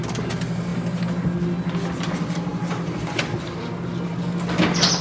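Footsteps on a hardwood floor over a steady low hum, with a brief scraping sound about four and a half seconds in.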